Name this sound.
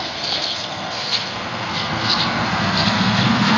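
birds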